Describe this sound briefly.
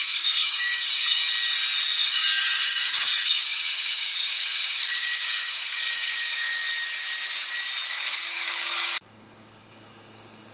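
Table saw running and cutting plastic sheeting.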